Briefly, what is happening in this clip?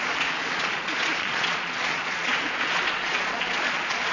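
Audience applauding steadily, a dense even patter of many hands clapping, at the close of a live baroque opera performance.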